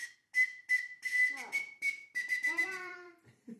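Tiny toy recorder blown in a quick series of short, breathy toots on one high note, about eight in all, ending about two and a half seconds in.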